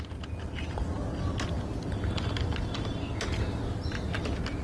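Computer keyboard typing: irregular light keystroke clicks, several a second, over a low steady hum.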